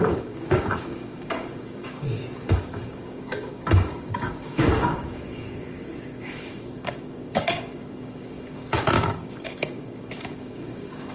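Kitchen clatter of a frying pan on the stove being worked with a utensil: scattered knocks and clicks, the loudest about four seconds in and a close pair about nine seconds in, over a steady low hum.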